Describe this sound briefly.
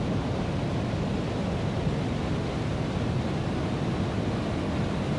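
Iguazu Falls' Devil's Throat pouring.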